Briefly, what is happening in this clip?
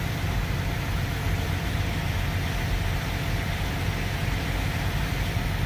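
Steady low engine rumble, heard from inside a semi truck's cab.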